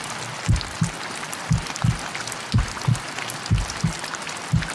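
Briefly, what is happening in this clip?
Rain dripping off a ledge.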